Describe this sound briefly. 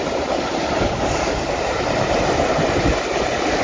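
Ocean surf breaking and washing over a rocky shoreline.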